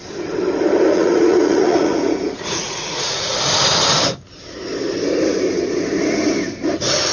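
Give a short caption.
A cobra hissing over and over.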